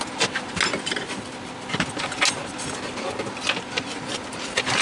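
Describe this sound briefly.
Irregular clicks, knocks and metallic clinks of sheet-metal chassis panels and circuit boards being handled and fitted together as a hi-fi unit is reassembled.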